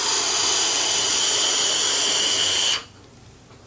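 A long drag through a sub-ohm mesh-coil vape tank with its airflow partly closed for a restricted direct-lung hit: a steady airy hiss with a thin high whistle, lasting about three seconds and stopping abruptly.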